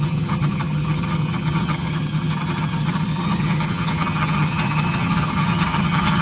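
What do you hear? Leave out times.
Makita electric drill running with no load, its motor whine rising slowly in pitch as the speed is increased.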